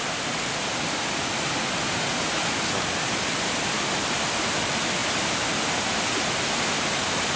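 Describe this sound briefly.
Steady rushing of a wide, low river waterfall, white water pouring over the falls without a break.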